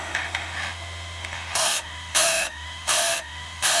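Small electric chainsaw sharpener humming steadily as it runs, its grinding wheel brought down on a chain cutter tooth four times in the second half: four short bursts of harsh grinding about half a second apart.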